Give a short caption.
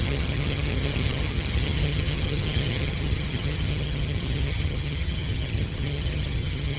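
Steady wind rush buffeting the microphone of a camera on a moving bicycle, a low, unbroken rumble.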